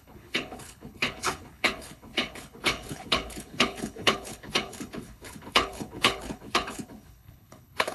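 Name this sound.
ratchet wrench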